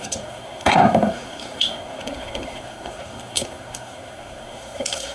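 Small metal parts of a turntable drive motor being handled while it is taken apart by hand, its screws and nuts coming loose. There is a clunk about half a second in, a sharp tick a second later, and a few fainter ticks after that.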